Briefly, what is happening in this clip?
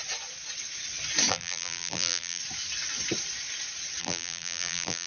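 Sliced Polish sausage frying in a wok over a gas flame: a steady sizzle with scattered pops.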